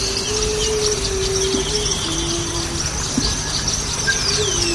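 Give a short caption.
Birds chirping and singing, many short calls and quick sweeping notes, over a steady high-pitched background drone, with lower, wavering calls heard now and then.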